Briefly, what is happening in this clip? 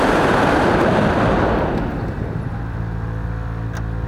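Mitsubishi Lancer Evo X N4 rally car's turbocharged 2.0-litre four-cylinder running under load on gravel, heard under a loud even rush of wind and tyre noise.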